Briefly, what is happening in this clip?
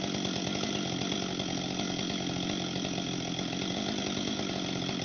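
Husqvarna 562 XP two-stroke chainsaw idling steadily, not cutting.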